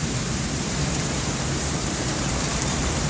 Soundscapes > Nature
Very heavy thunder and rainstorm with huge booms and rumbles.